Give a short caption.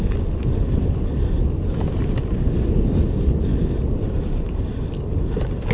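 Wind buffeting the microphone and a mountain bike's tyres rumbling over a dirt singletrack at speed.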